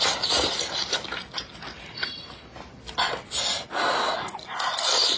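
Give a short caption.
Close-up eating sounds of wontons in chili-oil broth.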